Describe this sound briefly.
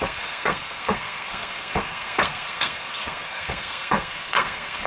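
Boiled petai (stink bean) seeds clicking against a ceramic bowl and each other as a hand stirs and picks through them.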